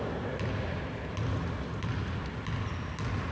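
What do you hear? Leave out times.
A basketball is bounced on a wooden court floor in a player's dribbles before a free throw.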